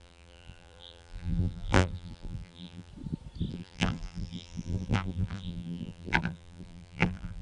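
Kitchenware and food being set down one after another on a blanket-covered folding table: a metal pot and wooden bowls and boards knocking sharply about five times, with rustling handling between. Faint birdsong in the background.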